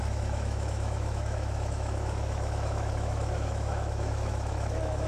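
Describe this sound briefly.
Light aircraft's piston engine and propeller running steadily, a loud low drone heard inside the cockpit.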